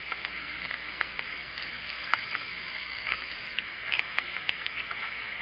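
Footsteps through forest undergrowth: leaves and twigs rustling and snapping in scattered small clicks over a steady faint hiss.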